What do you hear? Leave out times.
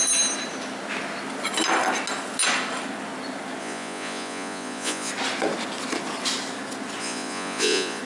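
A spice jar and a metal spoon handled and set down on a wooden tabletop.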